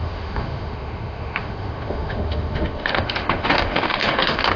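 Plastic bag of shredded cheese crinkling and rustling as cheese is shaken out of it onto a salad, with a run of small crisp crackles in the second half.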